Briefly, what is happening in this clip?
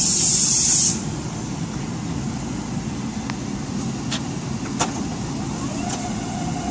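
Long Island Rail Road electric train standing at the platform after stopping.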